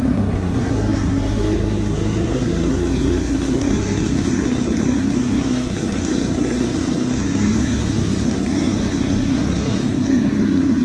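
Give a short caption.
ATV engine running steadily under way.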